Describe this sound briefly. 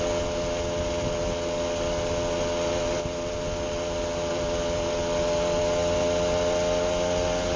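Vintage moped's small two-stroke engine running while riding.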